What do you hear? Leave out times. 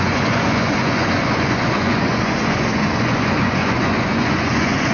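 Heavy farm harvest machinery running steadily at work, its engine and mechanism making a dense, even noise, with a few brief knocks.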